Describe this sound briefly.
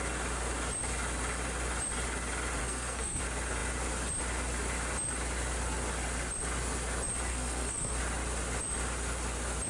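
Borewell drilling rig at work on compressed air.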